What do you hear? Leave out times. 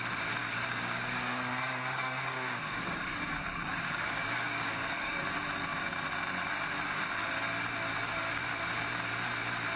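Dirt-track modified race car's V8 engine running hard at racing speed, heard from inside the open cockpit. The note holds steady.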